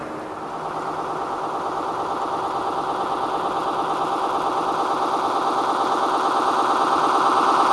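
G-scale model doodlebug motor car approaching on garden-railway track, giving a steady, rapid, rhythmic engine sound that grows louder as it nears.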